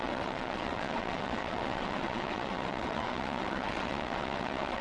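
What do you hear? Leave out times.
Steady rumble of an idling emergency vehicle engine mixed with street traffic noise.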